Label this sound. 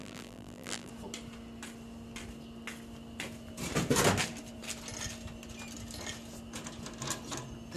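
vending machine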